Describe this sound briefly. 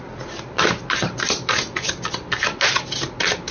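A deck of tarot cards being shuffled by hand: quick runs of crisp card snaps and flicks.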